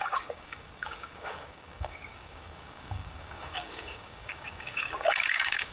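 Steady high-pitched chirring of insects, with a hooked baung catfish splashing at the water's surface; a short, louder splashing burst comes about five and a half seconds in.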